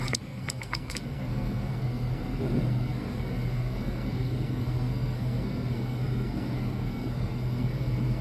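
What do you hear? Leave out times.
Steady low mechanical hum from running bench equipment.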